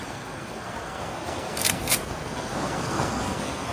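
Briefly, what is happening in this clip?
Sea surf washing against shore rocks, with wind buffeting the microphone.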